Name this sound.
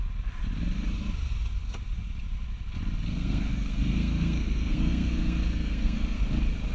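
snowmobile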